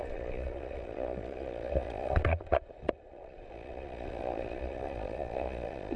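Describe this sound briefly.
Muffled underwater water noise heard through a submerged camera in a swimming pool.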